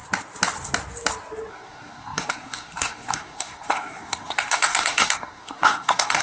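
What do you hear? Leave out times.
A hand beater tapping and scraping against a plastic tub as clotted milk cream is mashed smooth for butter.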